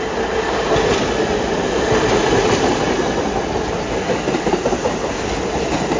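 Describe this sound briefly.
A New York City subway train runs past.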